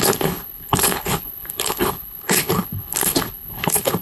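A large fluffy slime being kneaded and squeezed by hands, giving short squishing, crackling sounds in irregular bursts, about six in four seconds.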